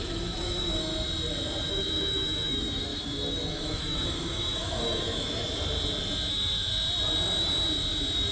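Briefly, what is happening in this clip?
Eachine E129 micro RC helicopter's electric motor and rotors whining steadily at a high pitch.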